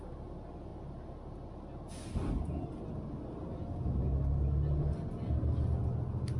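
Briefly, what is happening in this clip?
City transit bus idling with a steady low engine rumble while stopped at a red light.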